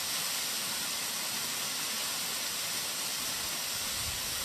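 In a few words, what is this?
waterfall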